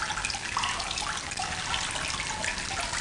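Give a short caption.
Aquarium water trickling and bubbling: a steady light hiss with many small irregular drips and blips.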